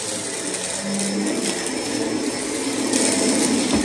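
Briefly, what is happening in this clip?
Vacuum cleaner running steadily with a motor hum, sucking up dirt.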